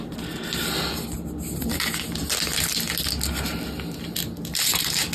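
Crinkling of trading-card packaging being handled, coming in irregular bursts. It is quiet for the first couple of seconds and grows louder near the end.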